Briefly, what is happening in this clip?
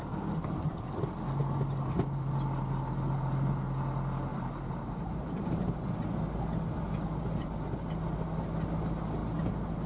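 UAZ flatbed truck's engine running under way, heard from inside the cab: a steady low drone whose pitch shifts a few times as it drives.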